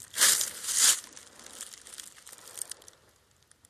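Footsteps crunching through dry fallen leaves: two loud crunches about half a second and half a second in, then softer rustling that dies away.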